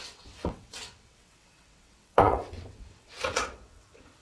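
Cookware knocking and clattering on an electric stove as a pot of onions is set up to cook: a few separate short knocks, the loudest a sudden clatter about halfway through.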